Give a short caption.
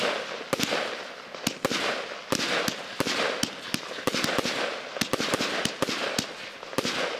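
Magnum Triple X 281-shot firework cake firing shot after shot in quick succession, launches and aerial bursts overlapping.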